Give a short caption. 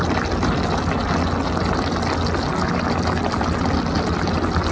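Pot of fish pochero stew simmering, a faint, steady bubbling hiss of the tomato broth.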